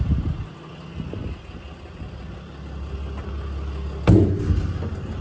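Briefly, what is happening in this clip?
The Ram 5500's 6.7 Cummins diesel idling as a steady low hum, with several loud clunks and thumps of the service body's compartment doors and latches being opened and shut.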